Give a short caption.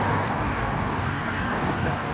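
Steady hum of distant road traffic, an even wash of engine and tyre noise with no single event standing out.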